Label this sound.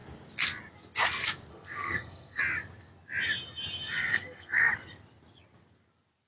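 crow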